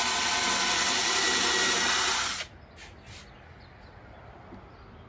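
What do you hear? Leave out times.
Cordless drill running at steady speed, boring into a plywood panel.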